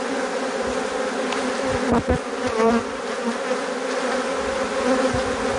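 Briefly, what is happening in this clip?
Honeybees buzzing steadily over an opened hive.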